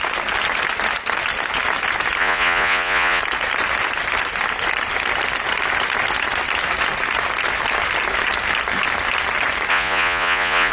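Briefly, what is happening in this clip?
Large crowd applauding steadily, many hands clapping at once.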